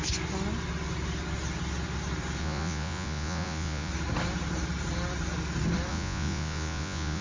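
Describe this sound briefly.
Steady low drone of an idling truck engine, with faint voices in the background.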